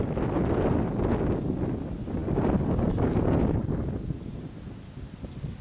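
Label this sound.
wind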